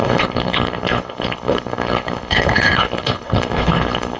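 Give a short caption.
A metal spoon clinking faintly and now and then against a glass beer mug as papaya pieces are fished out.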